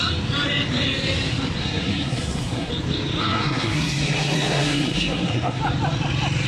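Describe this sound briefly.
Motorcycles and cars driving past in a convoy, their engines running steadily, with people's voices calling out over them.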